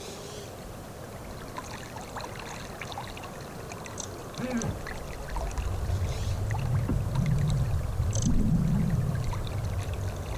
Šventupys, Lithuania, soundscape with singing tree
river soundscape with "singing" pine tree recorded with contact mics
Anykščių rajono savivaldybė, Utenos apskritis, Lietuva, 27 December 2020, 14:50